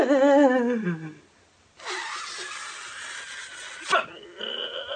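A man's voice making wordless unicorn noises: a wavering cry falling in pitch, like an imitated horse whinny, then a long breathy hiss. A sharp click just after that is followed by a high, held squeal near the end.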